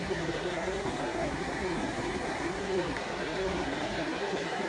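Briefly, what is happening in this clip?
Inside a moving New York City Subway 1-train car: steady running noise with an air-conditioning hum and a steady low tone.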